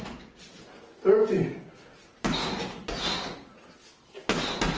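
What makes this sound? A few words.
heavy bag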